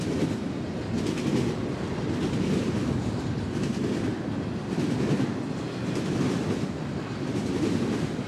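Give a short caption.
Norfolk Southern double-stack intermodal freight train passing close by: a loud, steady rumble of steel wheels on rail with a rhythmic clickety-clack of wheels over rail joints.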